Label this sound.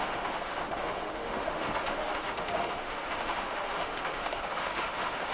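rain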